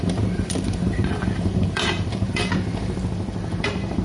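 Metal spoon stirring cut besan pieces into a boiling masala gravy in a metal pan, with two sharp clinks of spoon on pan about two seconds in, half a second apart, and a few fainter taps. A low steady hum runs underneath.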